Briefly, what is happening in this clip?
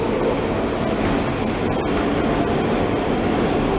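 Inside a moving R160B subway car with Siemens propulsion: steady running and track noise.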